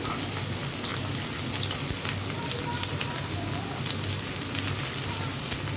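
Freshly added chopped onions frying in hot oil in a kadai, a steady sizzle with scattered small crackles and pops.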